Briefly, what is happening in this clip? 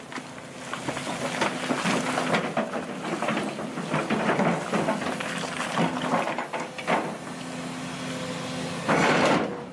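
Hydraulic excavator working rock and soil in a steel barge hold: the engine runs steadily while the bucket scrapes and rocks clatter against the steel.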